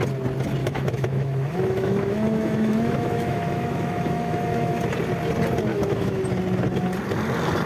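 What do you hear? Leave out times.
JCB 3DX backhoe loader's diesel engine running while the machine drives over rough ground, heard from inside the cab. The engine speed rises and falls, with frequent rattles and knocks.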